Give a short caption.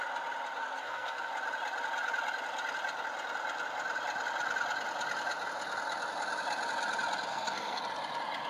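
Sound decoder in a Bachmann Class 47 model, playing the SWD Class 47 sound file through two small megabass speakers: the diesel engine idling.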